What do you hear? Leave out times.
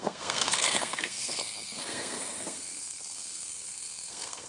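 Fixed-spool fishing reel wound quickly to bring the line in.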